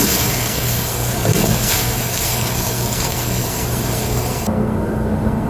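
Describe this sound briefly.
Sliced red onions sizzling in a ceramic-coated frying pan over a gas flame, stirred with a plastic spatula.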